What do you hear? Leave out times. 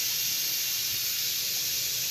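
Steady high hiss, with a few faint light taps.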